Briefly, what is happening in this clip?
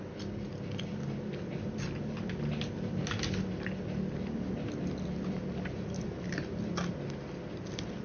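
Close-miked chewing and biting of crispy fried chicken and french fries: wet mouth noises with many short crunchy clicks and smacks, over a low steady hum.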